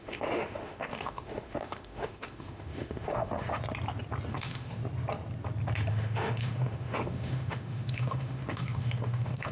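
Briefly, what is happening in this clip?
A person eating rice and mutton curry by hand: wet chewing and mouth smacks in many short, irregular clicks.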